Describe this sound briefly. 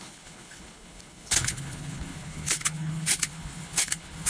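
About a dozen sharp, irregular metallic clicks from a hand tool as sections of a cut car tyre are fastened together to make a planter.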